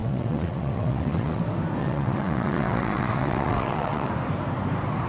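Jet ski engine running steadily as it carves turns on the water, under a rushing noise that swells about three seconds in.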